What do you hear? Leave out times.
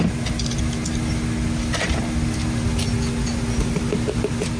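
Light metallic clicks and taps of hand tools and parts on a cast iron small block Ford engine block during short-block assembly, over a steady low hum.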